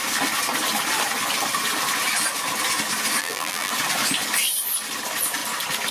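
A steady stream of water pouring and splashing into a large steel basin already full of water, with a brief break about four and a half seconds in.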